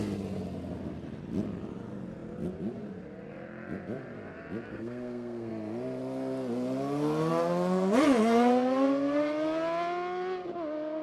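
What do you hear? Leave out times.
Sportbikes passing one after another, each engine climbing in pitch as it accelerates out of the corner.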